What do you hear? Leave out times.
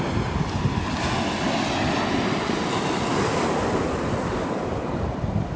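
Small sea waves breaking and washing up a pebble beach.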